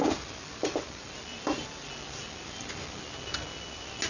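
A few faint clicks and taps as lithium-ion cells and a pair of pliers are handled on a workbench, then two sharper clicks close together near the end, as the pliers work the cells' connecting wire.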